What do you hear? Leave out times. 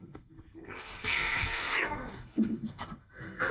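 A cat meowing.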